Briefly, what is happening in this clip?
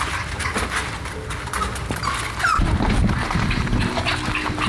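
English bulldog puppies giving a few short, high whimpers and squeaks.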